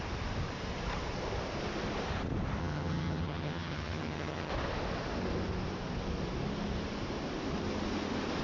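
Waves breaking and whitewater washing close around, a steady surf noise, with wind buffeting the microphone.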